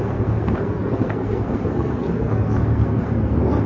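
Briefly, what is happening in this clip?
Outdoor city background: a steady low rumble with wind noise on the microphone and faint, indistinct voices of passers-by.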